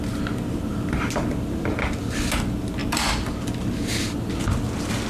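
Sharp plastic clicks and knocks of a Mockingbird stroller's rear wheel being worked onto the frame's leg, about five of them spread over a few seconds.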